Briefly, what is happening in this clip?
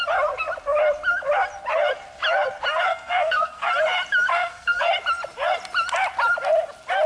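A pack of beagles in full cry.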